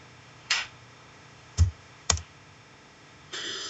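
Three faint, separate clicks from computer controls, such as those used to advance a slide, spread over the first two and a half seconds, then a short breath in near the end.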